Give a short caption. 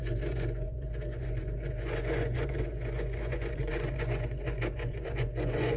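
A bare hand scraping and scooping soft frost from a freezer compartment wall.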